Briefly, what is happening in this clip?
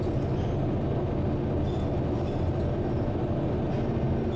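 Scania K230UB double-decker bus, with its 9.3-litre five-cylinder diesel, heard from inside the upper deck while on the move: a steady engine drone with road noise.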